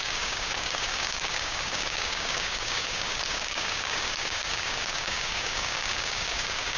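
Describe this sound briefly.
Steady rain falling on forest foliage: an even hiss made of many small random ticks, with no let-up.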